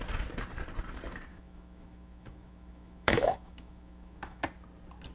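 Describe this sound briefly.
Small plastic cup of slip being handled at a worktable.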